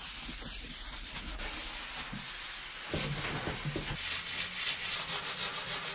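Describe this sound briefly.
Repeated hand rubbing on wood: a pad wiping hardwax oil into a cabinet's wooden surface.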